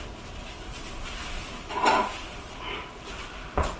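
Dishes being set into a dishwasher rack: three light knocks and clatters, one near the start, one about two seconds in and one near the end.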